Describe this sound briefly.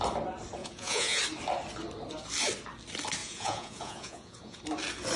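White athletic tape being torn and pulled from the roll and rubbed down over an elbow, in several short ripping rasps.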